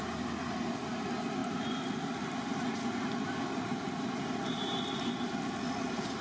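Batter-coated snacks deep-frying in a large kadai of hot oil over a gas burner: a steady roar with sizzling.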